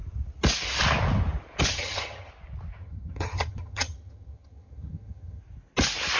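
AR-style rifle firing three shots: about half a second in, a second later, and about five and a half seconds in. Each has a long echoing tail. A few fainter sharp cracks fall around three and a half seconds in.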